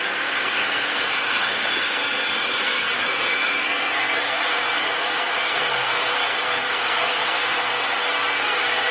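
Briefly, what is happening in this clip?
CNC Tensilkut III's spindle running a two-flute bit through poplar, milling out a tensile specimen: a loud, steady whine over constant cutting noise.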